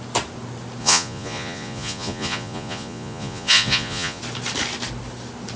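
Small clips being clipped onto the edges of a stack of paper journal pages, with the pages handled: a few sharp clicks, the loudest about a second in and again about three and a half seconds in, with fainter taps between.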